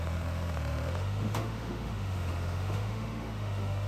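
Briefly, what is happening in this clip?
Heavy diesel engine running steadily.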